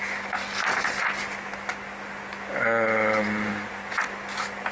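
A man's short hummed 'mmm' lasting about a second, near the middle, between scattered sharp clicks, the loudest near the end, over a faint steady hum.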